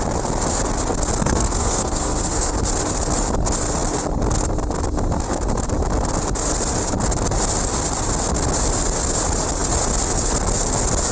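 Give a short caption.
Wind rushing over the microphone of a motorcycle riding at highway speed, a steady loud rush, with the motorcycle's engine running underneath.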